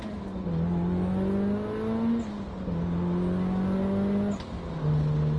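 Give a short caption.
Mitsubishi Lancer Evolution VIII's turbocharged four-cylinder engine under hard acceleration, heard from inside the stripped cabin. The pitch climbs through each gear and drops at each upshift.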